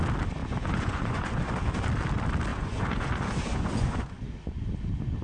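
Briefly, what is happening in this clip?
Express train running at speed, heard from an open coach doorway: a loud rush of air and wheels on rail with frequent clicks over joints.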